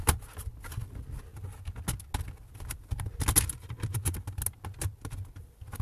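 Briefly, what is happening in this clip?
Irregular clicks, taps and light rattles of a laptop's plastic and metal parts being handled.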